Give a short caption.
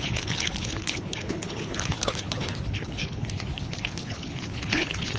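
Mallards and other waterfowl feeding on scattered corn at close range: many short sharp clicks of bills pecking at the ground, with a few brief quacks.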